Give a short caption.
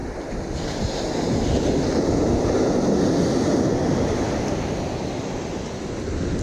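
Ocean surf breaking on a sand beach, with wind buffeting the microphone.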